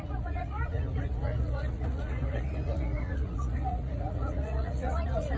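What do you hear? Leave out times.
Sydney Metro train running at speed, heard from inside the front carriage as a steady low rumble, with passengers chatting over it.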